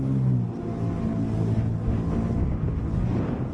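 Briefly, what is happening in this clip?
Sea-Doo Spark Trixx jet ski's three-cylinder Rotax engine running hard at speed. Several times the engine note drops and climbs back as the throttle is eased and reapplied through turns. Water spray and wind hiss along with it.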